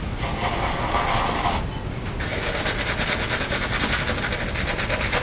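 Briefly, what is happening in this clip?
Kent BLK2 badger-hair shaving brush lathering shaving soap on a stubbled face.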